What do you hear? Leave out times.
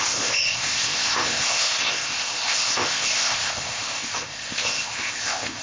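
Shredded cabbage, prawns and potatoes sizzling in oil in a kadai while a flat metal spatula stirs them, with repeated scrapes and clinks of the spatula against the pan.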